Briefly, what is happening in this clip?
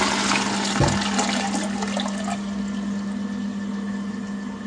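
Toilet flushing: water rushes through the bowl and steadily fades to a quieter refill trickle as the flush ends.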